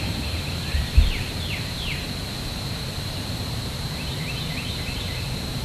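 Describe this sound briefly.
Outdoor field-edge ambience: a steady high-pitched whine under faint, short descending bird chirps.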